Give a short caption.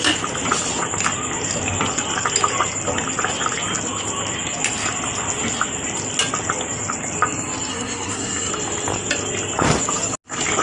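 Watery fish-curry broth boiling in a pan: a steady bubbling with scattered clicks and light knocks from the pan.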